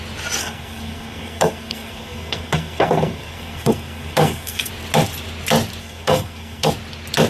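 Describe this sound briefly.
Machete chopping a wooden pole.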